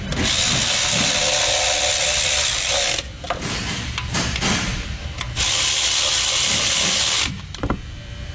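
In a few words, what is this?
electric ratchet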